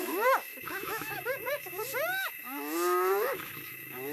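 A pack of spotted hyenas calling over one another as they mob a lone lioness: a rapid run of short arched yelps and rising whoops, with a longer rising call about three seconds in.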